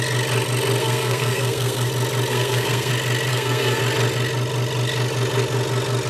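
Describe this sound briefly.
Hegner Multicut 2S scroll saw running steadily, its reciprocating blade cutting through a thin wooden board. It makes a steady hum with a fast, even pulse from the blade strokes.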